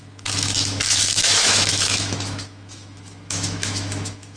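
Foil wrapper of a 2021-22 NBA Hoops trading-card pack being torn open and crinkled by hand: a crackling rustle lasting about two seconds, then a fainter rustle a little later.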